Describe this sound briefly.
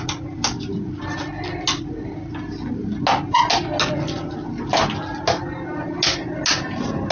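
Light, irregular clicks and taps of a screwdriver working on a plastic plug and wall socket, about a dozen sharp ticks at uneven intervals.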